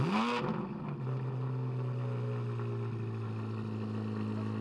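Chevrolet C8 Corvette Z06's V8 blipped once, its revs rising and falling back within about half a second, then settling into a steady idle.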